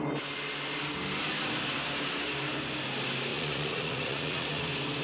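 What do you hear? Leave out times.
Fast outboard motorboat running at speed.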